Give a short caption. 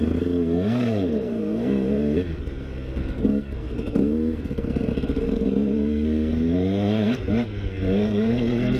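Husqvarna dirt bike engine under hard riding.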